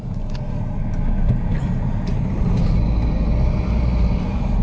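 Steady low rumble of a vehicle driving, its engine and road noise heard from inside the cab, with a few faint rattles.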